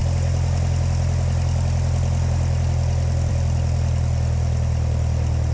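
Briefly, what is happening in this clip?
Cessna 172's piston engine and propeller running steadily at low taxi power, heard inside the cabin as an even drone that does not change.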